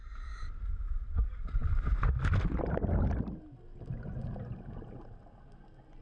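Scuba diver's regulator breathing as heard by an underwater camera: a loud rush of exhaled bubbles gurgling and crackling for about three seconds, then dying down to quieter bubbling and water noise.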